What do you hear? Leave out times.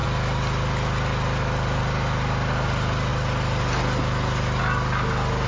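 A Honda engine on a log splitter runs steadily under the splitting. A few times, wood cracks and splinters as rounds are forced through the multi-way wedge.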